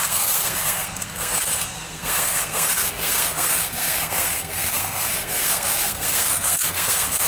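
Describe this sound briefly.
Crumby mini vacuum, a small battery-powered hand vac with hard bristles, scrubbed back and forth over a cloth car seat: a fast rhythmic rasping of bristles on fabric over the faint whine of its motor.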